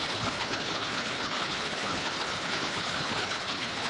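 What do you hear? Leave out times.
Steady rain falling in a thunderstorm.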